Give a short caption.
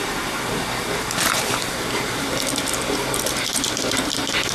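A dachshund nosing and mouthing a small rubber toy on a wooden floor, its claws and mouth making light clicks.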